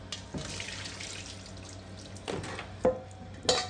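Salt water running and draining through a mesh sieve as washed salmon roe is tipped in at the sink, followed by a stainless steel bowl knocking and clanking with a brief ring, loudest twice about three seconds in.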